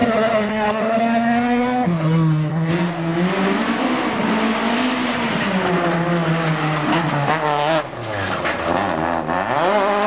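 Two-litre kit-car rally car engines revving hard, their pitch stepping and gliding up and down with gear changes. The sound changes abruptly about one and a half seconds in as another car takes over, and near the end the revs drop and then climb again.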